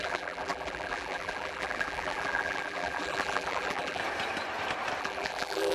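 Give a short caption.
Small live-steam locomotive of a 15-inch gauge railway running along the track with a steady running noise.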